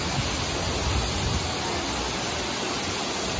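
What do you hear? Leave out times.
Shifen Waterfall's broad curtain of water falling onto rock and into the plunge pool, a steady, even rush of water noise.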